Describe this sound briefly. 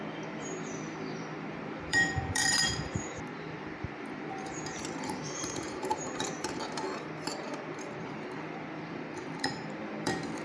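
A metal spoon stirring rose milk with soaked basil seeds in a glass bowl, clinking now and then against the glass.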